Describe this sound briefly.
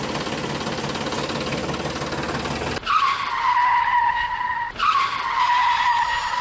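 Steady, dense mechanical rattle.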